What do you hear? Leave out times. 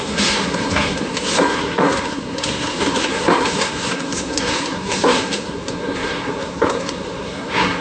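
Scattered light clinks and taps of a metal spatula against a wok and a serving platter, a dozen or so separate knocks over a steady low hum.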